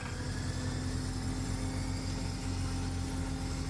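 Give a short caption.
Truck engine running steadily.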